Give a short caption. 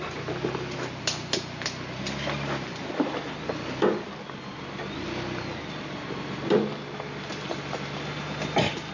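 Off-road 4x4 engine running at low revs as it crawls up a rutted dirt trail, the engine note rising and falling, with several sharp knocks scattered through it.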